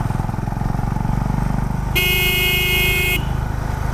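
Honda H'ness CB350 single-cylinder engine running steadily on the move, with a vehicle horn sounding once for just over a second a little after one and a half seconds in.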